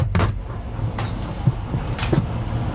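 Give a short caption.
Hammering on a long steel rod set against a washing machine's gearcase to drive it out of the tub.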